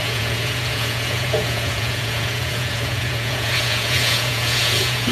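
Chicken breasts sizzling and frying in a hot copper-coloured skillet as they are turned with a slotted spatula. The sizzle swells twice near the end as pieces are flipped back down onto the pan.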